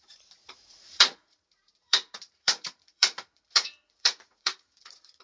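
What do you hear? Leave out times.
Mallet striking a wood-carving chisel as it cuts into a block of wood.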